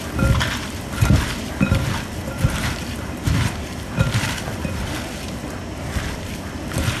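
Chopped vegetables being mixed by hand in a bowl with oil and salt: soft, irregular rustling with occasional light taps of the utensil against the bowl.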